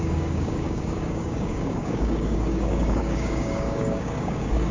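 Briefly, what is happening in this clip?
Wind buffeting the microphone over the engine and road noise of a moving two-wheeler, a steady loud rush with a low rumble.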